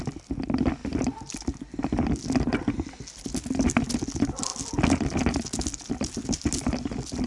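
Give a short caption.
Handling noise from a handheld phone microphone carried on foot: constant irregular rustling and knocking with footsteps.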